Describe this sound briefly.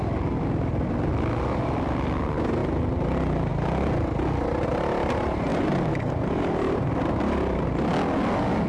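Motocross bike engine running hard, its pitch rising and falling over and over as the throttle opens and closes through the race.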